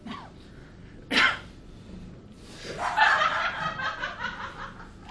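Audience laughing, a dense spell of many voices from about two and a half seconds in, preceded by one brief sharp sound about a second in.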